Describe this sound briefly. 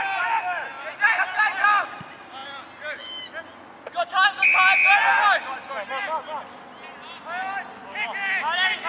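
Players shouting and calling out to each other across the field during an Australian rules football match.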